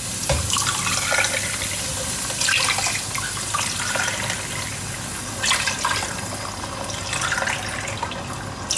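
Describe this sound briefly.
Water poured cup by cup into a pot of fried rice and chicken, splashing in a series of separate pours with short pauses between them.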